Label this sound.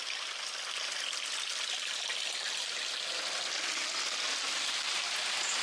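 water wheel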